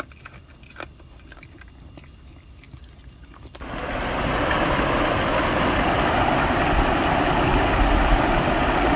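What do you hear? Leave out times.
A dog eating from a metal bowl, with irregular crunches and clicks as it chews its food.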